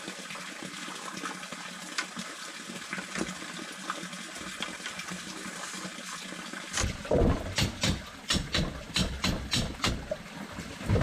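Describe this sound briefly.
Steady running water.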